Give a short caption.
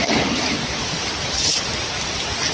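Red fox eating small pieces of crumbled, partly frozen poultry meat from a hand: faint, irregular clicks and small crunches of nibbling and chewing.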